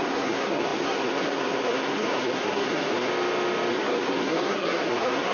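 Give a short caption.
Steady mechanical hum of ship's engine-room machinery with several steady tones and no change in level, heard from inside a stopped main engine's crankcase.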